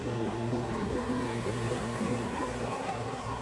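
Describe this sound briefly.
CAF series 7000 electric multiple unit pulling slowly into a station platform, with a steady low motor hum.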